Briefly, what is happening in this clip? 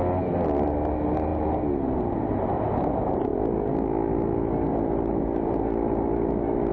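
Motorcycle engine pulling away and accelerating through the gears: the pitch climbs, drops at each upshift, and climbs again.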